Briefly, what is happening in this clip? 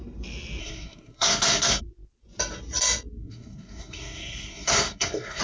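Kitchen clatter.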